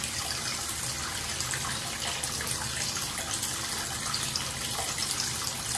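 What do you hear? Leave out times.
Tap water pouring steadily into a washbasin, a faint, even splashing into the shallow water in the bowl.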